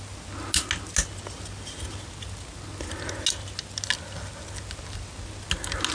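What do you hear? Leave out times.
Scattered sharp plastic clicks and taps from a small screwdriver prying at the plastic casing of a washing machine water level pressure transducer.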